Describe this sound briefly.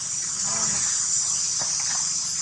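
Steady, high-pitched chorus of insects, with a few faint, short sounds over it.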